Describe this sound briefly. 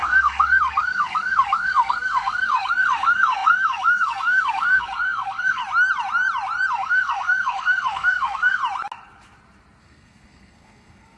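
Fire engine siren in a fast yelp.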